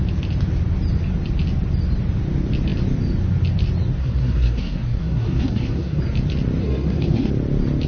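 Insects chirping in short repeated pairs over a steady high-pitched insect drone, with a steady low rumble underneath.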